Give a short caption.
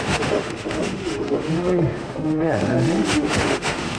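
Rustling, scraping and crackling of clothing rubbing against a hidden recorder's microphone.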